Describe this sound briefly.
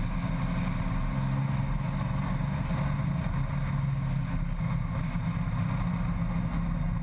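Honda Gold Wing motorcycle engine running steadily at road speed, under a constant rush of wind over the bike-mounted camera.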